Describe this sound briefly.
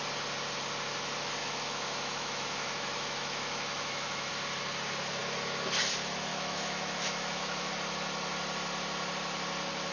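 2000 Lexus RX 300's 3.0-litre V6 idling steadily through an aftermarket Delta dual exhaust with the factory (OEM) resonator, heard at the tailpipes.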